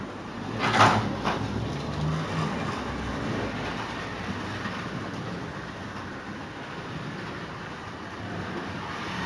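Model railway locomotive running on the layout track, a steady rumble that gently swells and fades, with a sharp clatter about half a second in.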